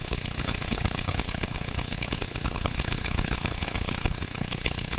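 Electrical buzzing from a fault inside the camera: a steady, rapid, evenly spaced ticking with thin high whines over it.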